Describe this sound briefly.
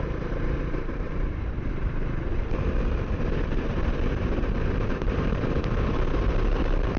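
Bajaj Dominar 400's single-cylinder engine running steadily at speed under the rider.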